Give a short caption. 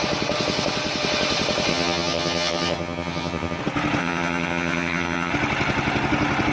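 Engine-driven large circular saw ripping waru wood into battens: a steady engine drone under the hiss of the blade cutting.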